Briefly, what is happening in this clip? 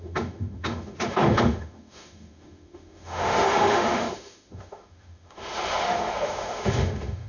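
Long wooden boards being handled on sawhorses: a run of knocks as planks strike one another.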